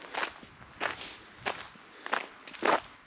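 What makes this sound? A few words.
footsteps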